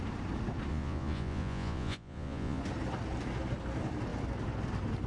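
Engine of a loaded Mitsubishi light truck running steadily as it crawls through mud. A sharp click about two seconds in is followed by a brief dip in the sound.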